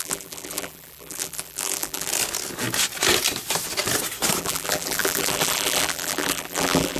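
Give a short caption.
Cardboard toy box being opened and handled: scattered clicks, taps and rustles of cardboard.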